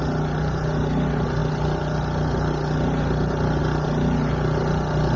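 Small outboard motor of a dinghy running steadily at cruising speed, a constant even hum, with water rushing and splashing against the hull.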